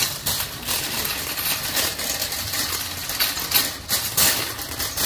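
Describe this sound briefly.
Wire shopping cart rattling and clicking steadily as it is pushed over a concrete floor.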